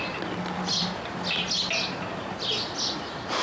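Small birds chirping over and over in short high chirps, about two a second.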